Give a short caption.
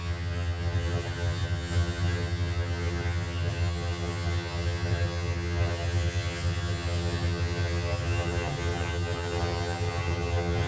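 Double-stack intermodal freight train rolling past, its well cars' wheels on the rails making a steady, even rumble.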